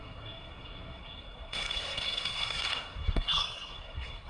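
Stick (arc) welding electrode crackling on a steel plate for about a second, starting a couple of seconds in, then stopping. A few sharp metallic clicks and a brief ring follow near the end as the rod and holder are lifted and touched against the metal.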